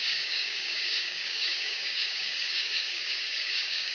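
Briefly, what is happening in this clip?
Steady hiss of R-134a refrigerant flowing from an upturned can through the charging hose and gauge manifold into a window air conditioner, charged as liquid.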